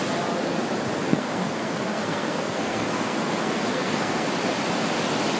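Steady wash of ocean surf breaking on a sandy beach, with one brief tap about one and a half seconds in.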